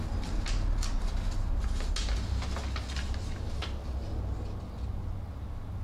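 Paper rustling and crinkling as sheets are pulled from a cardboard mailing box, in a run of sharp crackles that thins out in the second half. A steady low hum runs underneath.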